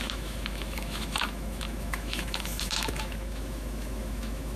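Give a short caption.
A cat eating treats off a fleece mat.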